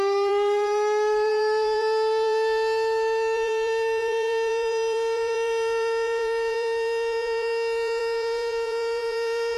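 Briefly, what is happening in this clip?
ASC T-112 outdoor warning siren starting up.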